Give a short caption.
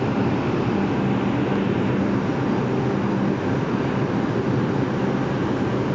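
New York City subway train (R142 car) standing at the platform with a steady, loud hum from its onboard equipment, a few low tones coming and going over a constant noise.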